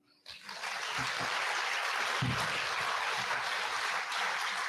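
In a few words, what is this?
audience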